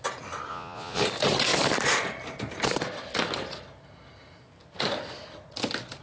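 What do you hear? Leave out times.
Handling noise.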